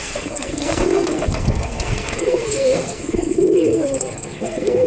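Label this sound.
pigeon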